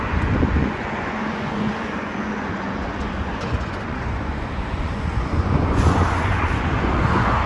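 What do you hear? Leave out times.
Pair of Class 47 diesel locomotives with Sulzer V12 engines approaching along the line, a steady engine drone and rumble over outdoor noise.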